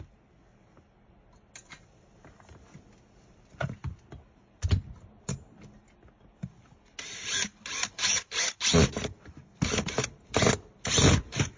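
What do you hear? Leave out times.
Cordless drill turning screws through a long extension bit in the massage chair's metal frame: two bouts of short, sharp bursts with clicks and knocks, separated by quieter handling.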